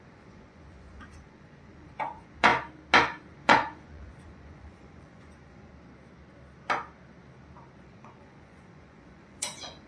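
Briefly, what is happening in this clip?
Metal spoon clinking and scraping against a small stainless steel bowl while stirring milk powder into crushed Oreo cookies, in scattered clusters of sharp clinks with quiet stretches between.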